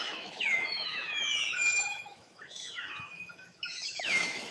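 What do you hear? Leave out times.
High-pitched chirping calls, many short notes each falling in pitch, repeated over and over.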